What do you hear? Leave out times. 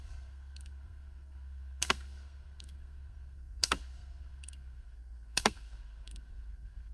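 Air pistol firing .177 pellets.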